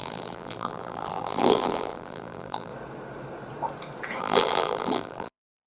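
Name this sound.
slurping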